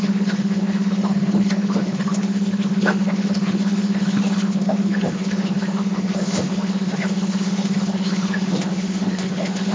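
Outboard motor running steadily at low speed, a constant low hum with a fast even pulse, with scattered light ticks and splashes over it.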